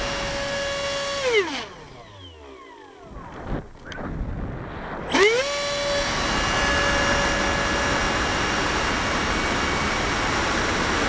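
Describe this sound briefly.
R/C model F-16's motor running at a steady high whine, heard from a camera mounted on the plane.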